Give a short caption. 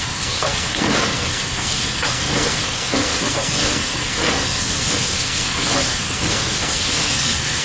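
Tap water running steadily into a kitchen sink while wet dyed silk is swished, lifted and squeezed in it, with small scattered splashes.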